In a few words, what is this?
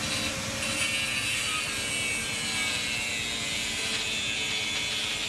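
angle grinder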